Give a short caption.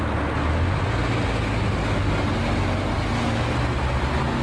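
Ferrari 308's V8 engine running with a steady low note as the car drives slowly past, with road and traffic noise around it.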